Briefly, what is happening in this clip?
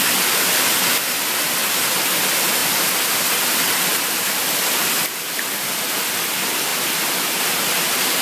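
Heavy rain with hail coming down hard, a loud, steady rush of water that holds without a break.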